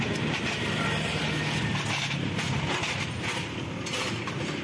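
Steady motor-vehicle noise, a constant rumble and hiss with no single event standing out.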